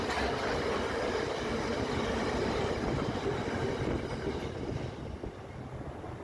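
Container freight train's wagons rolling past with steady wheel-on-rail noise. The sound fades as the last wagon goes by, about five seconds in.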